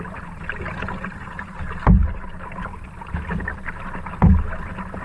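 Kayak being paddled: a steady trickle of water with many small drips and splashes, and two heavy, low thumps about two and a half seconds apart.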